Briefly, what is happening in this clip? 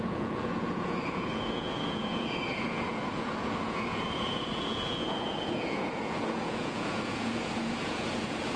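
New York City subway trains running through an underground station.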